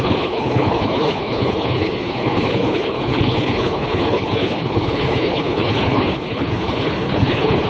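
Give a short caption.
Indian Railways passenger coaches passing at close range on the adjacent track, heard from the open doorway of another moving train: loud, steady wheel-and-rail noise from both trains running together.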